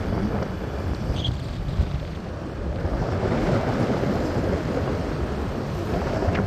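Wind buffeting the microphone and road and traffic noise while riding along a city street, a steady rushing noise. A brief high chirp sounds about one and a half seconds in.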